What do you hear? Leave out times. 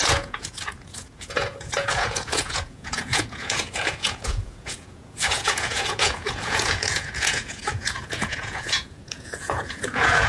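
Thin, translucent paper cutouts being shuffled and sorted by hand in a tin: irregular rustling and crinkling in short bursts, with light clicks and brief pauses.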